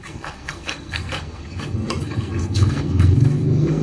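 Eating sounds, wet chewing and lip smacks, while a low droning hum swells in about halfway through and becomes the loudest sound.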